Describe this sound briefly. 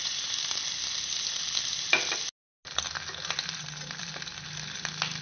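Salmon strips shallow-frying in oil in a nonstick pan: a steady sizzle with fine crackling, joined by light clicks of a metal turner as the pieces are flipped.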